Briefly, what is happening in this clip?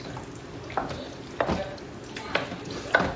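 Wooden spoon stirring wet chopped tomatoes in a slow cooker's crock.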